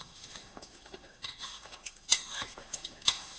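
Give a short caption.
Metal spoon and fork scraping and clinking against a china plate while scooping food.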